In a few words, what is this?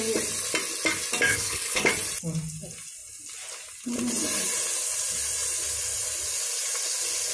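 frying food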